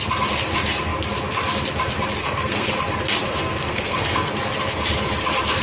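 Crinkling and rustling of shiny gift wrapping paper being unwrapped by hand, with one sharp crackle about three seconds in, over the steady hum of an electric fan.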